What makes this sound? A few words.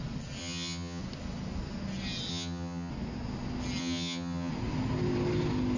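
nail drill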